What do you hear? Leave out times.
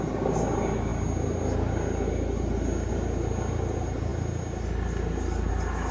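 Eurocopter EC135 twin-turbine helicopter flying low on its landing approach.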